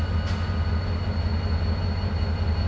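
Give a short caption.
An EMD GT-22CW diesel-electric locomotive's 12-cylinder EMD 645 two-stroke engine idling while the locomotive stands still.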